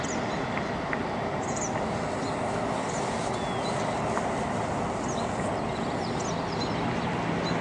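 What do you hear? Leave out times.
Steady rushing outdoor ambience with scattered short, high chirps throughout.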